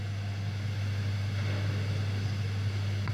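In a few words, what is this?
hum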